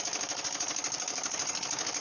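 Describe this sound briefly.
Motorboat engine running steadily as the boat travels.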